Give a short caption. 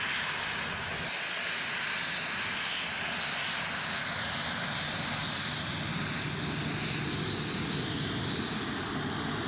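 Boeing 737 jet engines running.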